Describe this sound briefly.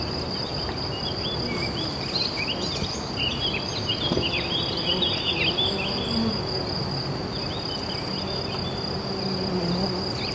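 Meadow ambience.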